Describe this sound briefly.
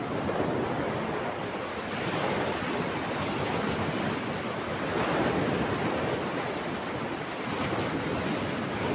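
Sea waves washing and breaking over a flat rock ledge.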